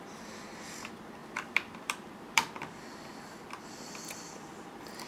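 LEGO bricks clicking and knocking as hands handle and press on the plastic tower. About eight sharp, separate clicks at uneven intervals, the two loudest near the middle.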